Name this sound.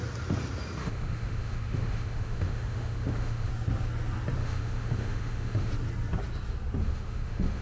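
footsteps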